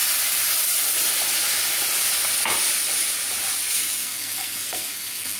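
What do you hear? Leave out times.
Cold milk sizzling and hissing as it is poured into a hot frying pan of fried green peppers and flour toasted in oil, the sizzle slowly dying away as the milk takes the heat. A wooden spatula stirs through it.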